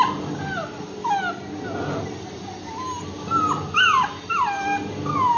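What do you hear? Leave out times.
Labrador puppy whining again and again, a string of short high whines that each fall in pitch, begging for its food.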